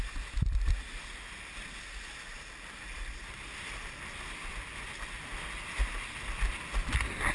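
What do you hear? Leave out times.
Windsurf board planing over choppy water: wind buffeting the rig-mounted camera's microphone, with water rushing and hissing past the board and low thumps from the chop.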